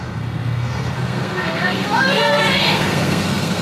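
A van driving past close by, its engine a steady low hum, with a voice calling out about two seconds in.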